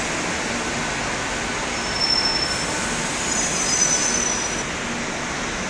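Madrid Metro Line 1 train slowing to a stop at an underground platform: a steady rumble and hiss, with a few faint high squeals partway through.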